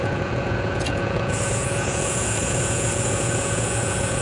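TIG welding torch at a stainless steel pipe joint, giving a steady high hiss that starts about a second in, over a steady low shop hum.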